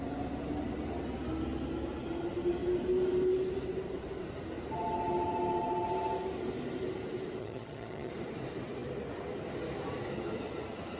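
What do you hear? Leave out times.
JR Central 313 series electric train pulling out, its inverter-driven traction motors whining upward in pitch as it accelerates, over the rumble of its wheels on the rails.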